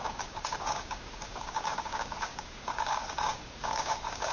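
Plastic 3x3 speedcube being turned fast in the hands: rapid, irregular clicking and clacking of the layers. The cube is loosely tensioned and feels too flimsy.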